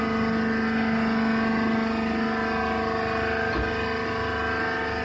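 Horizontal hydraulic baler's power unit running with a steady, even-pitched hum, with one brief knock about three and a half seconds in.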